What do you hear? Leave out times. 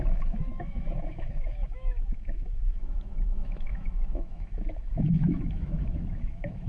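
Underwater sound as picked up through a camera housing.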